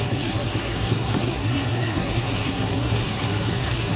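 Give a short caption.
Pork belly stew in shrimp paste and tomato sizzling and bubbling steadily in a frying pan, over a steady low hum.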